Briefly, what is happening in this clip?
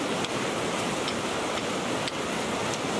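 Fast mountain river rushing over rocks, a loud, steady rush of white water.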